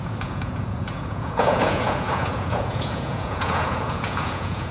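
Brick and masonry debris crashing and clattering down during wrecking-ball demolition of a brick building, starting suddenly about one and a half seconds in, with scattered sharp knocks after, over a steady low rumble.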